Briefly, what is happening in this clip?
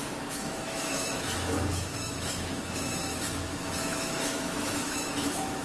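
Automatic poultry cut-up line running: its conveyors and cutting machinery keep up a steady mechanical din with a few held tones and a constant rapid clatter of clicks.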